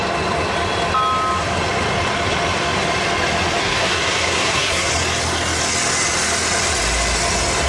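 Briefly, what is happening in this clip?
Diesel locomotive hauling a container freight train slowly over yard tracks, a steady rumble of engine and rolling wagons.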